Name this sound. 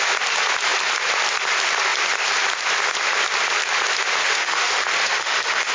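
applause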